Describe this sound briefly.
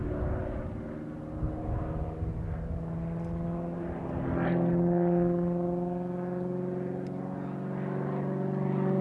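Extra 300L aerobatic plane's six-cylinder Lycoming engine and propeller droning overhead through manoeuvres, the pitch shifting as it turns.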